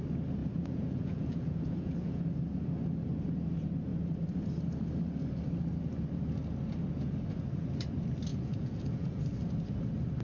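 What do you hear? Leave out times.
Steady cabin noise of an Airbus A350-900 taxiing: a low rumble from its Rolls-Royce Trent XWB engines at taxi power and the rolling undercarriage, with a constant low hum.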